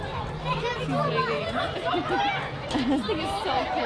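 Overlapping chatter of several voices, children's among them, with no single clear speaker.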